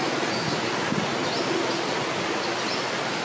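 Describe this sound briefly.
Steady outdoor background noise.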